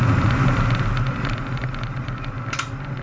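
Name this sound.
car engine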